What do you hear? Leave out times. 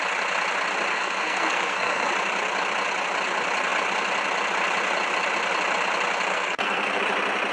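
A steady engine idling hum with a constant low drone, and the background noise shifting slightly a few times.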